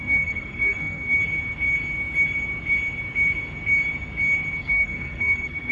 Fitjar, Norwegen - Storholmen, ferry departure
Inside the ferry from Storholmen to Hahljem after the start. A short announcement floowed by the engine sound and followed by a another norwegian annnouncement. Then car alarm signs initiated by the shaking of the boat.
international sound scapes - topographic field recordings and social ambiences
Fitjar, Norway